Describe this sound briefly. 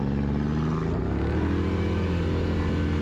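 Four-wheeler (ATV) engine running steadily under throttle on the road.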